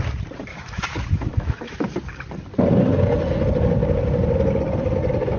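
Irregular crackles and knocks. About halfway through they give way abruptly to the steady hum of a small fishing boat's motor running at constant speed, with wind and water noise underneath.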